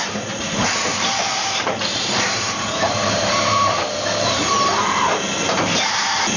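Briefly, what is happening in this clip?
Three-spindle PORTACENTER CNC machining centre milling brass parts: spindles whining as they speed up and slow down, over a steady hiss of coolant spray, with scattered short knocks.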